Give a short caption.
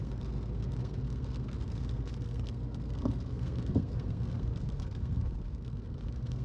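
Car driving on a wet road, heard from inside the cabin: a steady low rumble of engine and tyres under a hiss of rain, with scattered drops tapping on the windshield.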